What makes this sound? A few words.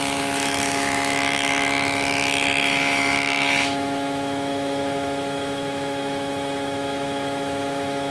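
surface planer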